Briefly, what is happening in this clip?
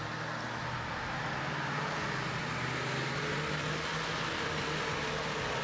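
Off-road 4x4's engine running under load as it drives up a dirt trail.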